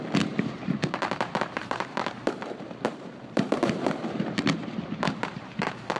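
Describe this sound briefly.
Fireworks display.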